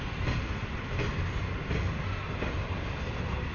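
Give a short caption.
Grain hopper wagons of a freight train rolling steadily past: a continuous low rumble of steel wheels on rail, with scattered clicks and knocks over the rail joints and a faint wheel squeal now and then.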